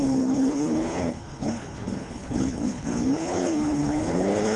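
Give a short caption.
Two-stroke engine of a KTM EXC 300 enduro motorcycle revving up and falling back again and again as it is ridden hard.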